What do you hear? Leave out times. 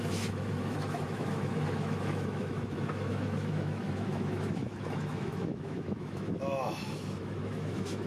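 Boat engine running with a steady low hum, with wind and sea noise over it.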